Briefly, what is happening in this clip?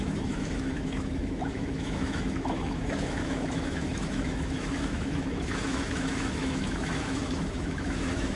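Swimming-pool water splashing and lapping close to the microphone at the surface.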